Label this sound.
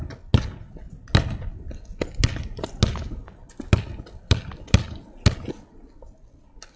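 football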